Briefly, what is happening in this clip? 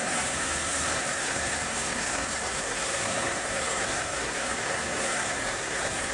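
Homemade band sawmill running steadily, its band blade sawing through a large old teak log, with a steady high whine over the machine noise.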